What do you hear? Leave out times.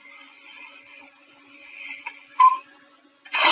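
A faint hum with a click.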